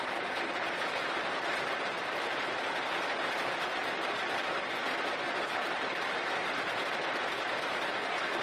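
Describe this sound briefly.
Heavy downpour: dense, steady rain beating on the glass and body of a vehicle, heard from inside it.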